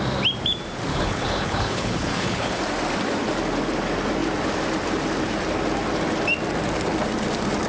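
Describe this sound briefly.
A Chao Phraya river boat's diesel engine running loudly, with water churning along the hull, as the boat comes alongside a pier. A high whistle sounds over it.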